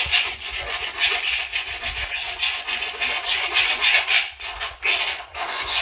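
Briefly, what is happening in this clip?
A scratchy rasping rub, repeated in uneven strokes and fairly loud.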